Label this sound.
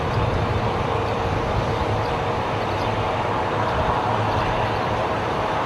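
truck engine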